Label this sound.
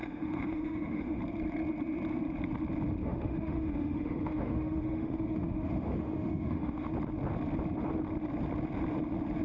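boat engine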